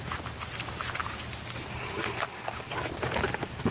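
A few light clicks and knocks of knives and boxes being handled in a plastic toolbox: two sharp clicks a little after two seconds in, then more near the end as a cardboard knife box is picked up. A faint low hum runs underneath.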